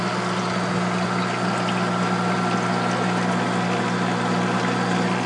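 Water splashing and bubbling faintly and steadily at the surface of a 65-gallon reef aquarium, churned by the circulation outlet, over a steady low hum.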